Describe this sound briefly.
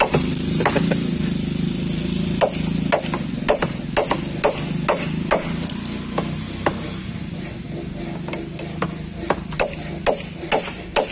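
A wide wood chisel being struck repeatedly to chop a notch into a hardwood beam.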